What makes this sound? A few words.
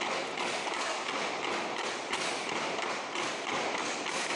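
bamboo poles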